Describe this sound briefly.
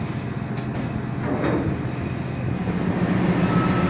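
Steady low drone of a car ferry's diesel engines, with a constant hum beneath a noisy rumble.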